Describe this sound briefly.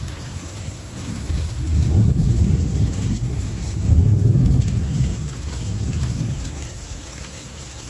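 Steady rain falling on the yard and patio roof, with water running off the roof edge. Two long rolls of thunder rumble over it.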